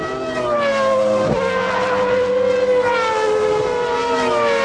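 Formula 1 car's Renault V10 engine at high revs as the car passes at speed. Its high note slides down a little and then holds steady, with a brief break about one and a half seconds in.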